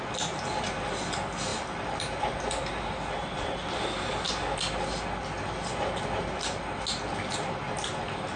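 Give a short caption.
Eating sounds of people eating with their hands from brass plates: irregular sharp clicks and light wet smacks over steady background noise.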